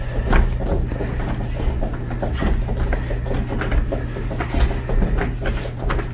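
Soft, irregular taps and rustles from children exercising on foam floor mats, over a steady low hum.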